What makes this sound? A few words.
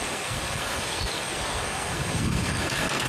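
bird wings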